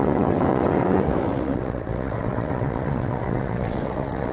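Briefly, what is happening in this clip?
Diesel engine of a small icebreaking tug running steadily as it works through broken river ice.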